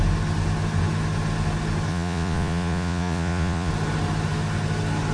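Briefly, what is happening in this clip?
Steady machine hum with an even background hiss, unchanging throughout.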